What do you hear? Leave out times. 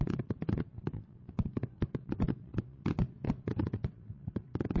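Fireworks barrage.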